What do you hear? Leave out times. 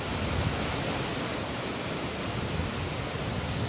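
River white water rushing over rocks: a steady, dense rushing noise.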